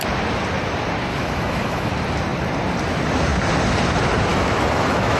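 Ocean surf washing on a wide, shallow beach: a steady rushing noise that swells a little in the second half, with wind on the microphone.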